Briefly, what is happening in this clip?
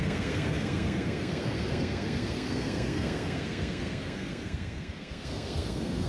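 Small ocean waves breaking and washing up a sandy beach, with wind buffeting the microphone as a low rumble.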